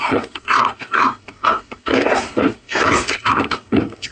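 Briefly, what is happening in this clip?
Ice cubes being bitten and chewed.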